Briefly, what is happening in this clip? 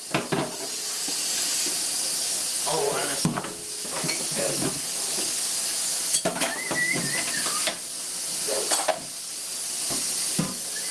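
Kitchen tap running into a sink with a steady hiss while dishes are hand-washed quickly, plates, glasses and cutlery clinking and knocking together over and over.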